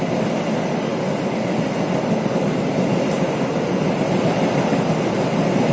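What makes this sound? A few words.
commuter train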